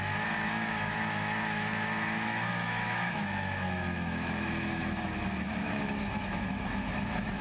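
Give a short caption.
Dirt-track pro stock race car's engine at racing speed, heard on board. Its revs drop and climb again several times as the car laps the oval, over a steady rush of noise.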